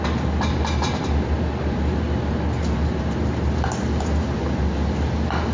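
Kitchen utensil noises: light clicks and knocks of a wooden spatula against a bowl and a non-stick wok as chopped onion is scraped into it, over a steady low hum.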